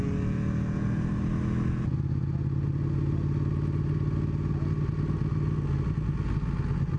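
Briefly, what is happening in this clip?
Motorcycle engine heard from the rider's own sport bike.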